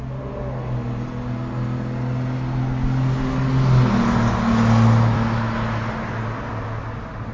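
A motor vehicle passing: a steady low engine hum under a swell of road noise that rises to a peak about halfway through and then fades.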